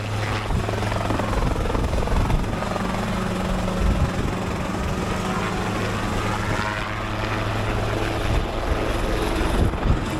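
Heli-Sport CH-7 Kompress ultralight helicopter lifting off and hovering close by, its rotor blades beating and engine running steadily and loudly.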